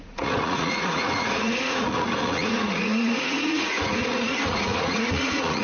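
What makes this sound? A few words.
blender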